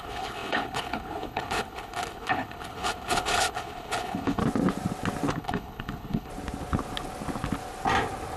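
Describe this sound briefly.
Soy sauce sizzling loudly as it hits a hot, oiled pan of browned chicken wings.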